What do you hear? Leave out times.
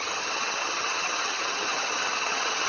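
Cordless drill boring a bolt hole through a metal frame tube by hand. It starts with a few short trigger blips.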